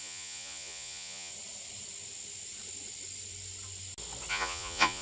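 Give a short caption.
Rural outdoor ambience: chickens clucking and small birds chirping over a steady high insect drone.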